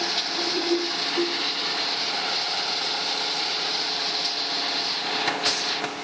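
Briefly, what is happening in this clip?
Fire engine's diesel engine and pump running steadily at idle, a drone with several steady tones.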